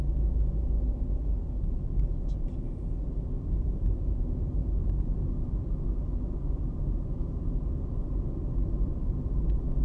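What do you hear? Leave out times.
Car driving along a paved road, heard from inside the cabin.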